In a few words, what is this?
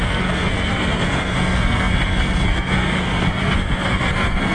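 water skiing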